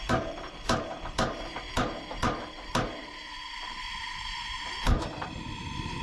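Seven sharp knocks: six in a steady series about half a second apart, then a single one about two seconds later, over a steady background tone.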